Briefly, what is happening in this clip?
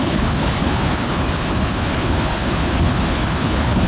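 Large waterfall: a steady, unbroken rush of falling water.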